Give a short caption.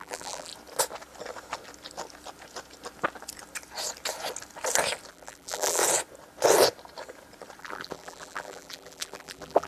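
Close-miked eating: biting and chewing soft, saucy braised meat, with many short sharp mouth clicks and the sound of pieces being torn apart by hand.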